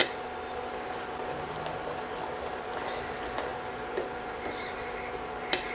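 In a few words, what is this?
spatula stirring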